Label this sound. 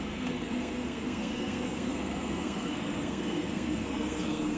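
sizzling oil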